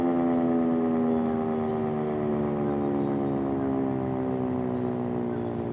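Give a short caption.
American Signal Corporation RM-130 rotating outdoor warning siren winding down: a single pitched wail whose pitch and volume fall slowly and steadily as the rotor coasts down after the signal is cut.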